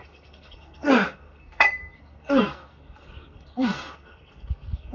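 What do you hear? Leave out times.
A lifter grunts with effort on each rep of a set of 30-pound dumbbell lateral raises taken to failure.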